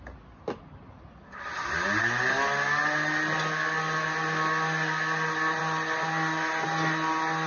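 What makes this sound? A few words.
sander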